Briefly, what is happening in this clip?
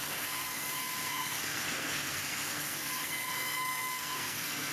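Sawmill saws running and cutting timber.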